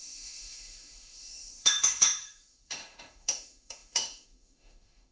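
A metal utensil clinking and knocking against cookware while pancakes are being made. It is a quick cluster of ringing clinks about two seconds in, then several single knocks, after a soft hiss at the start.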